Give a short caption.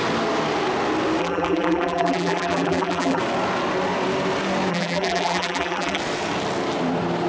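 Engines of dirt-track racing pickup trucks running at speed around the oval, a loud, steady engine drone.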